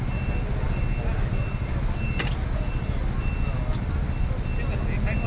Guolian Rd., Hualien City - Outside the station
Tourist, Traffic Sound, Train sounds, out of the station, Binaural recordings, Zoom H4n+ Soundman OKM II